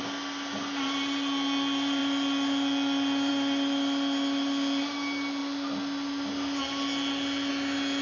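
A CNC router spindle, set to speed 3, spinning a surfacing bit as it sweeps quickly across a wood slab and planes the top flat. The motor gives a steady hum, and the cutting sound grows louder about a second in, dips around five seconds and returns near seven as the bit passes over the wood.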